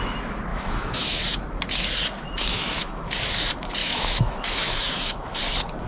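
Aerosol spray-paint can giving a series of short hissing bursts, each under a second, with brief gaps between, as paint is dusted onto the layout base.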